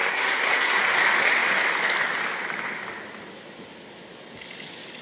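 Audience applauding, swelling and then dying away about three seconds in.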